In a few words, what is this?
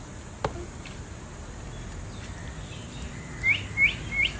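chirp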